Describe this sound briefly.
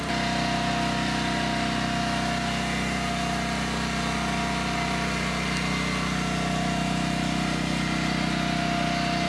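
Anchor and line going over the side with a splash and some clinks.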